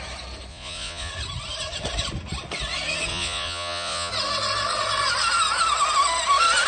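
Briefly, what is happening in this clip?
Radio Shack 4X4 Off Roader RC truck driving on asphalt, its battery-powered electric motor and gears whining, the pitch rising and falling as it speeds up and slows.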